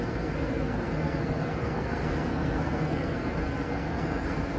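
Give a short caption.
Car driving along a motorway, heard from inside the cabin: steady tyre and road noise with a low engine hum.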